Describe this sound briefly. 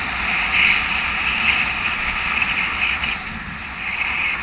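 Wind rushing over a bicycle-mounted camera's microphone, with tyre noise on asphalt, while the bike rolls along a road.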